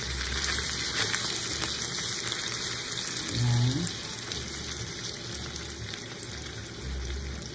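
Chicken adobo sizzling in an electric skillet as its juices cook down, with a metal spoon clicking against the pan as the pieces are stirred and turned.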